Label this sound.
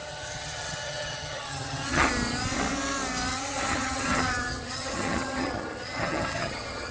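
RC helicopter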